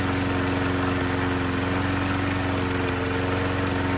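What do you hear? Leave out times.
Tecumseh 6.5 HP OHV single-cylinder mower engine running fast.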